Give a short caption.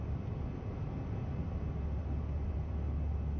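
Steady in-flight noise inside an Airbus A320 cockpit: constant airflow and engine noise with a deep, even hum underneath.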